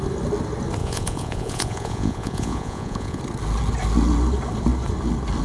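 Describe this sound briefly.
Coloured pencil scratching across sketchbook paper while shading.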